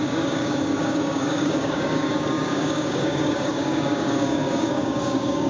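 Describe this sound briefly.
Model jet's miniature turbine engine running steadily on the ground, a continuous whine at constant speed.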